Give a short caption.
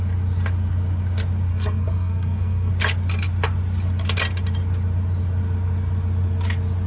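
Steady low machine hum.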